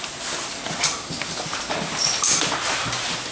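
A bed bug detection dog searching a room, with short sniffing and movement sounds, including a few brief sharp bursts about a second in and again around two and a half seconds in.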